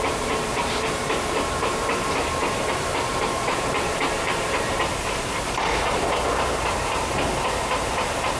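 Vectrax CTL-618EVS toolroom lathe running with its power feed engaged for threading: a faint steady hum under a light, regular ticking of about three ticks a second. A sharp clack comes about five and a half seconds in, and the ticking fades near the end.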